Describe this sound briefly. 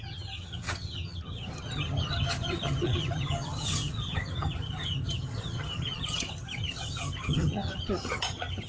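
Chickens calling continuously, many short high calls overlapping.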